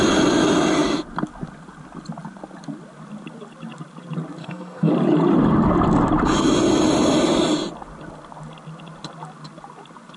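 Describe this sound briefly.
Scuba diver breathing on an open-circuit regulator.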